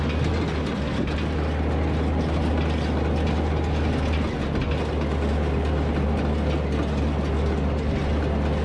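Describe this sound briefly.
Compact Yanmar tractor's engine running steadily under load while towing an antique hay rake, with the rake's wheels, reel and gearing clattering and ticking.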